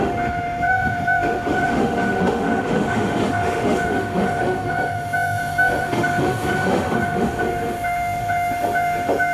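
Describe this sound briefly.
A level-crossing bell rings steadily with a pulsing two-tone ding while an Iyotetsu Takahama Line electric train passes, its wheels clacking over the rail joints.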